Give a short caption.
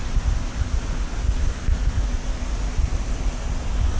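Large aquarium's pumps and circulating water: a steady hiss with a faint hum and an uneven low rumble.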